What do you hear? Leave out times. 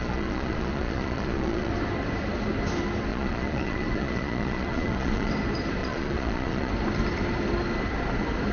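Steady ambience of a large train station: a continuous low rumble with a thin, steady high whine and a lower hum that comes and goes.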